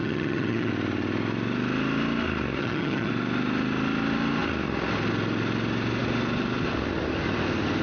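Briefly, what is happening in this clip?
Triumph Scrambler 1200 XC's 1200 cc parallel-twin engine pulling away and accelerating through the gears, the revs rising and dropping back at each shift several times, with steadier cruising in between.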